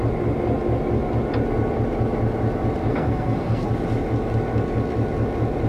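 N scale model train running along the layout track: a steady low hum that pulses several times a second, with a couple of faint clicks.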